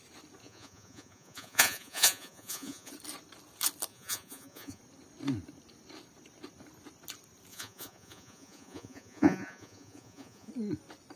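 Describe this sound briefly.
Close-up eating sounds of fish curry and rice eaten by hand: scattered wet smacks, chewing and sticky clicks of lips and fingers, with a few short low sliding sounds.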